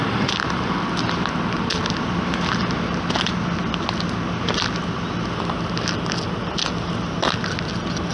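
Footsteps on gritty asphalt: scattered sharp crunches about once a second, uneven in spacing and loudness, over a steady low hum.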